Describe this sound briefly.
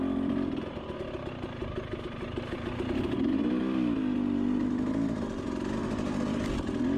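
A 300cc two-stroke dirt bike engine running at low to middling revs on slow, technical singletrack. Its pitch rises and falls continually with the throttle, with brief dips where the rider backs off and a few short knocks from the bike over rough ground.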